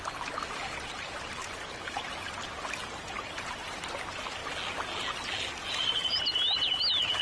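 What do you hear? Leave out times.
Small waterfall splashing and trickling steadily over rock. A bird calls over it.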